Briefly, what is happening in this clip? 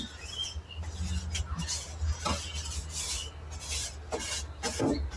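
Paintbrush scrubbing paint onto a bare metal vehicle floor.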